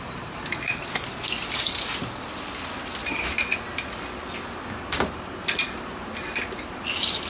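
Hinged hand-held lime squeezer pressing lime halves over a bowl: scattered faint clicks and clinks of the press, one sharper click about half a second in.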